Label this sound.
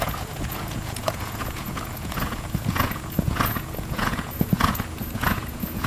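horse hooves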